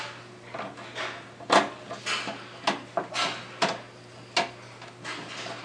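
Motherboard being screwed down to the standoffs of a metal PC case: irregular metallic clicks, scrapes and knocks of the screwdriver, screws and hands against the case, the loudest a sharp knock a little under two seconds in.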